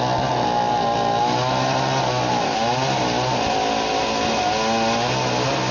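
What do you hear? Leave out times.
Vertical band sawmill cutting timber lengthwise: a wavering whine from the blade in the cut over a steady low hum.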